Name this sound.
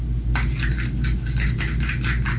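paint stirring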